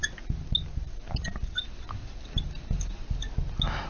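Felt-tip marker squeaking on a glass lightboard while words are written: a string of short, high-pitched squeaks at an irregular pace, with faint scratching strokes underneath.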